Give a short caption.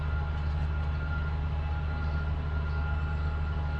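Diesel locomotive of a freight train running steadily, a low drone.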